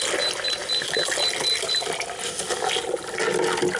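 Hot water pouring from a saucepan into a plastic container of sugar, stirred with a spoon, with clicks and scrapes of the spoon against the container that get louder from about three seconds in.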